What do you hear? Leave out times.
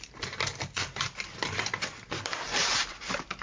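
Cardboard card box being opened by hand and its clear plastic tray pulled out.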